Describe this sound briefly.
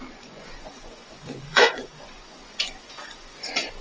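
Handling clicks and ticks from small model-car parts and tools being worked by hand.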